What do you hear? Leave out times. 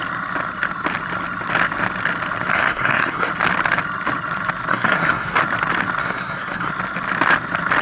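BMW R1200GS flat-twin engine running steadily on a rough, rocky downhill track.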